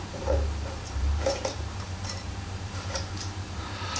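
About half a dozen faint, light clicks and taps, scattered irregularly, of a caliper's jaws against the side plates of a motorcycle chain's freshly pressed connecting link as its width is measured.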